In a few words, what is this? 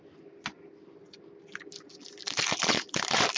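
plastic wrapper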